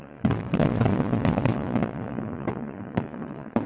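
Aerial fireworks shells bursting: a dense volley of bangs about half a second in, then single bangs spaced out toward the end.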